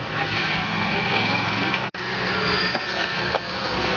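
Handling noise of a cardboard box and microphone cable being unpacked, over indistinct background voices. The sound drops out for an instant about halfway through.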